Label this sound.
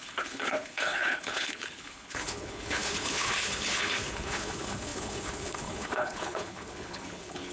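boiling curry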